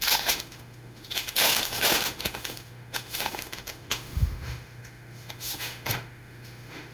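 Foil wrapper of a Pokémon trading card booster pack torn open and crinkled by hand, in short scattered rustles loudest about one and a half seconds in, then the cards handled, with a soft low thump a little past halfway.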